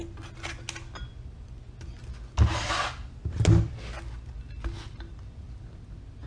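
Hand tools working on a metal boom pulley as it is taken apart. There are light metal clicks, a short burst of scraping about two and a half seconds in, and a sharp metal knock with a dull thud a second later.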